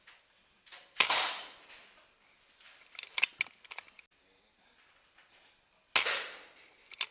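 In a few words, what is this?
air rifle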